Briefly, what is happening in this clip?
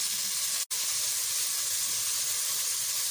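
Thinly sliced onions sizzling as they fry in hot oil in a metal pot, stirred with a slotted spoon.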